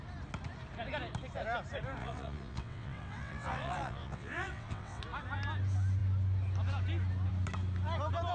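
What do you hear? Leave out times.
A volleyball struck again and again by players' hands and forearms during a rally: several sharp slaps.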